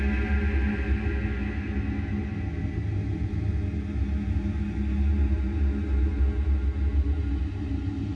Soundscapes > Other
Light humming dark ambience background
bass, atmosphere, dark, dark-ambience, drone, dungeon, cave, dark-ambient